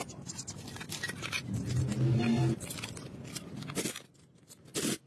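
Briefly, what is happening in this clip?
Clicks and scrapes of metal engine parts being handled and fitted into the bare aluminium crankcase of a four-cylinder motorcycle engine during reassembly.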